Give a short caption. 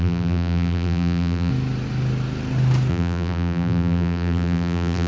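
Grasshopper Model 612 riding mower's engine running steadily while mowing, its level rising and falling a little.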